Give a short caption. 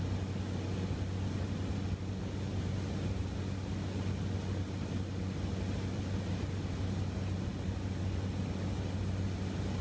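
A small propeller airplane's engine and propeller running steadily in flight, heard loud from inside the cockpit.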